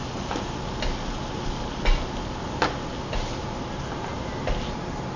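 Shrimp sizzling on an electric griddle in a steady hiss, with a few sharp clicks of wooden chopsticks against the griddle and plate as the cooked shrimp are lifted off.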